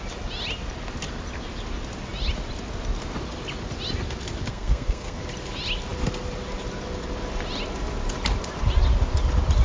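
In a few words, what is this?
horse hooves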